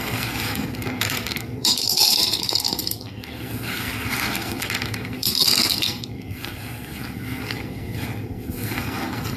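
Loose shelled grain corn kernels swept and gathered by hand across a hard tabletop, clattering and clicking against each other, in two short bursts about one and a half seconds in and near the middle.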